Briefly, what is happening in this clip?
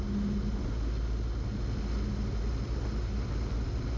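Motorcycle engine running at a steady cruise, mixed with the rush of wind and road noise on a camera mounted low near the front wheel.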